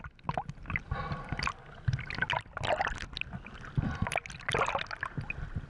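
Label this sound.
water splashing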